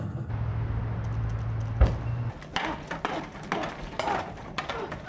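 Swords clashing in a staged sword fight: a quick run of sharp metallic clanks, about two a second, in the second half. Before them a steady low hum with a single sharp knock about two seconds in.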